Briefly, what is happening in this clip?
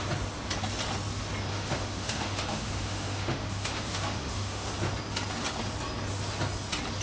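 Bobst SPO 1600 autoplaten die-cutter for corrugated board running in production: a steady low hum under a constant hiss, with frequent short mechanical clacks.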